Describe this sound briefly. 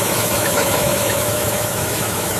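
Large tractor diesel engine running steadily under load, a continuous low drone with a steady hum.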